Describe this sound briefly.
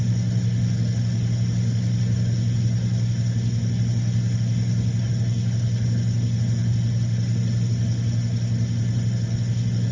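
An electrical appliance running with a loud, steady, low motor hum that keeps the same pitch, with no breaks or changes.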